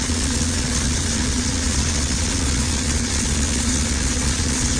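Chicken meatballs sizzling in hot oil in a cast-iron skillet, a steady frying hiss over a low, steady hum. The sound cuts off suddenly shortly before the end.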